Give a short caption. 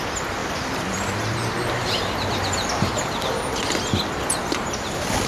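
Back-yard outdoor ambience: a steady noise bed with a faint low hum, short high bird chirps, and scattered sharp taps and ticks.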